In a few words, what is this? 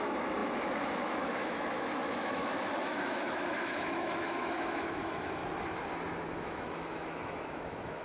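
jet airliner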